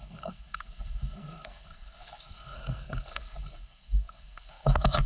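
Handling noise aboard a small fishing boat: scattered light clicks and knocks over a low wind rumble on the microphone, with a faint steady high whine. Near the end comes a burst of loud rattling knocks as the rod and gear on the deck are handled.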